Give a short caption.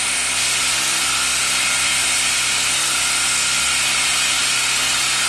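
Hilti SID 2-A12 12-volt brushless impact driver hammering steadily and without a break as it drives a 4-inch lag screw into a wood block through a socket.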